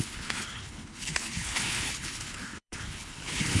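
Clear plastic wrapping rustling and crinkling as it is pulled off the top of a telescope tube, with a few sharp crackles.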